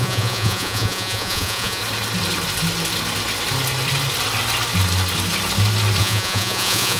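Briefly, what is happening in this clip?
Swordfish steaks frying in hot vegetable oil in a non-stick pan, a steady sizzle.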